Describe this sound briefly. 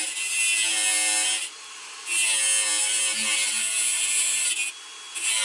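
Angle grinder with a thin cut-off disc cutting slots into a steel saw blade: a motor whine that bends in pitch as the disc bites, over a hissing grind.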